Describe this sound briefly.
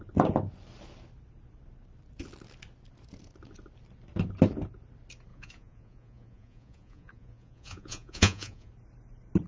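Hands handling and fluffing plastic deco mesh and ribbon on a wreath: short bunches of crinkling and sharp clicks.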